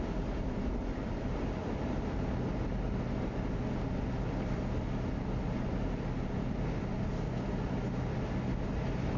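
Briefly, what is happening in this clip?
Steady road and engine noise inside a moving car's cabin, driving on a snow-covered highway, with a low hum under it.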